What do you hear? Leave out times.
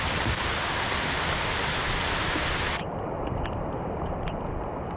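Steady rain and surf making an even hiss.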